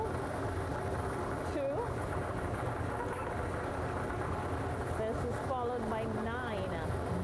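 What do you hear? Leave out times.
Air-mix lottery draw machines running: a steady rushing whir of their blowers, which keep the numbered balls tossing inside the clear chambers.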